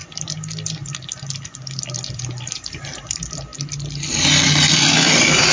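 A pot of thick milk kheer simmering, with small bubbles popping in irregular ticks over a low steady hum. Near the end a louder hiss sets in for about two seconds and then cuts off suddenly.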